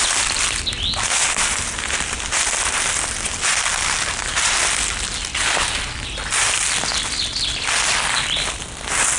otterlo, houtkampweg, kröller-müller museum - steps on dry leaves
in the museum park, walking on dry leaves
international soundmap : social ambiences/ listen to the people in & outdoor topographic field recordings
houtkampweg, kröller-müller museum, park